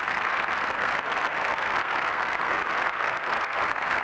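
Large audience applauding, steady and loud.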